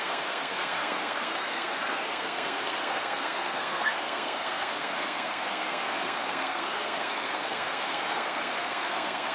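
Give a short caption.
River water rushing over rocks in a small cascade, a steady, even rush.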